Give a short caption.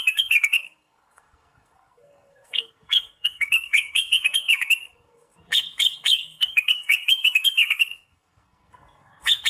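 Orange-spotted bulbul (cucak wilis) singing.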